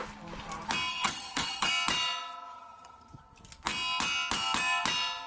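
Single-action revolver shots at steel plate targets: five quick shots about a third of a second apart, a pause of nearly two seconds, then five more. Each hit sets the steel plates ringing with a clear metallic tone that hangs between shots.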